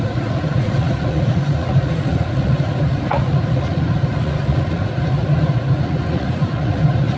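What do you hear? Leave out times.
Steady hum of a kitchen fan while macaroni in sauce is stirred with a wooden spatula in a nonstick pan.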